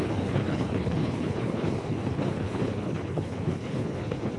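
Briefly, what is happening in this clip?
Steady wind rush on the microphone and road noise from a Honda Gold Wing touring motorcycle cruising at highway speed, with a low, even engine drone underneath.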